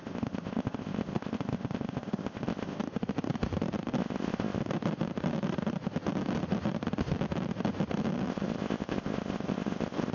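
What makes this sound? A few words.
fireworks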